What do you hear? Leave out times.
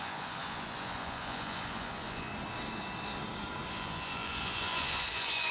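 Whine of an AEO 35 mm electric ducted fan powering a 1:25-scale J-29 Tunnan RC jet model in flight.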